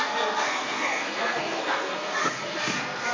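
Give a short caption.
Many children's voices chattering and calling out at once, a crowd of young kids, with some adult voices mixed in.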